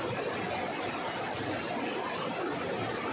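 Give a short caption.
Steady rushing of a shallow, rocky river, an even noise without breaks.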